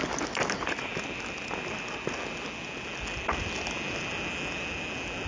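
A camera's zoom motor whining, thin and steady, from about a second in, over the footsteps of someone walking on a dirt road. A few sharp clicks, the loudest about three and a half seconds in.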